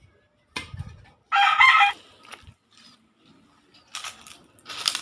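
A digging tool striking the soil once about half a second in, then a short, loud chicken call about one and a half seconds in. Near the end comes the rustling of a plastic bag.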